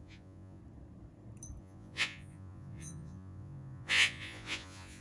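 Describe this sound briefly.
Hands handling a small fishing rig on paper, metal hooks with plastic beads, braided line and a coiled-wire spring feeder, making faint scattered clicks, taps and rustles.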